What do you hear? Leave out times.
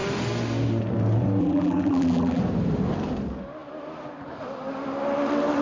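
Racing car engines revving hard as the cars speed past.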